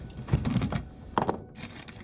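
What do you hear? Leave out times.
Metal parts of an M240 machine gun clicking and clattering as it is stripped by hand on a tabletop. Irregular small clicks run throughout.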